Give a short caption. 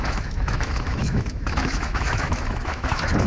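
Mountain bike riding fast down a rocky dirt singletrack: tyres crunching over dirt and loose stones and the bike rattling over bumps, with a steady rush of wind noise on the helmet microphone.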